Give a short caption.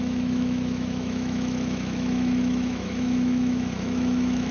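Tractor-mounted 8-horsepower Little Wonder leaf blower running steadily at working speed, a constant engine-and-fan drone.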